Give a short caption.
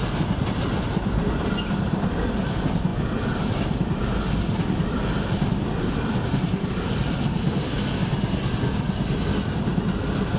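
Freight train hopper wagons rolling past at speed: a loud, steady rumble and rattle of steel wheels on rail with repeated clickety-clack over the joints.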